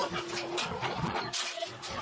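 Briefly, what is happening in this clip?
Goats and chickens calling in a barnyard, over repeated knocks and rattles of feed being scooped and plastic buckets being handled.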